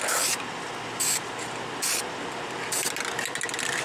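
Aerosol spray paint can hissing in three short bursts, then a quick run of sharp clicks and rattles near the end.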